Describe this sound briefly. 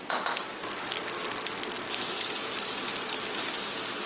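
Shrimp, egg and rice sizzling in a hot wok while a metal wok spatula scrapes and clanks against the pan in quick stir-frying strokes.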